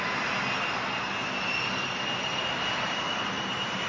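A-10 Thunderbolt II's twin General Electric TF34 turbofan engines running as the jet taxis: a steady rushing noise with a high whine that rises slowly in pitch.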